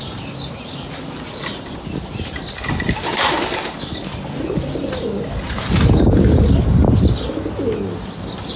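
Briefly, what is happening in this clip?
Racing pigeons cooing in a loft and flapping their wings.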